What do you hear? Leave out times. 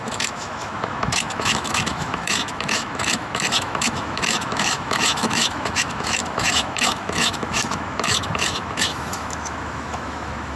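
Knife blade scraping a stick of resinous fatwood against a wooden board, raising fine shavings and dust as tinder for lighting a fire.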